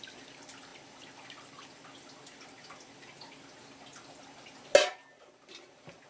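Clam-boiling liquid being poured from a saucepan onto a pan of shelled asari clam meat, a steady splashing pour with small drips. About four and a half seconds in, as the pour ends, a single sharp clank with a brief ring is the loudest sound.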